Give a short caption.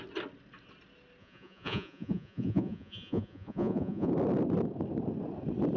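Heavy earth-moving machinery running: an excavator and trucks working.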